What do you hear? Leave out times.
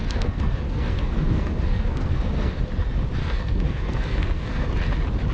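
Wind buffeting the microphone of a mountain bike rider's camera at speed, over a steady rumble and rattle of the bike on the trail.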